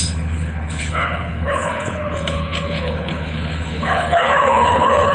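A dog in the background: a drawn-out, slowly falling whine, then a louder burst of yelping about four seconds in, over a steady low hum.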